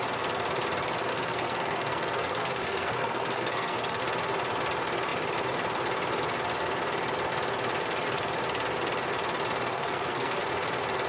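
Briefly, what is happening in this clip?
Super 8 film projector running, a steady mechanical whir and clatter from its motor and film-advance mechanism, with a constant hum and faint ticks now and then.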